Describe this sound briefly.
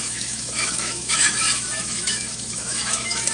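A utensil stirring and scraping in an aluminium pot of curry powder frying in hot oil, over steady sizzling.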